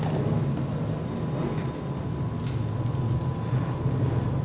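Onions, green chillies and ginger-garlic paste sizzling steadily in hot oil in a nonstick frying pan, stirred with a metal spatula, with a few light clicks and a faint steady high tone underneath.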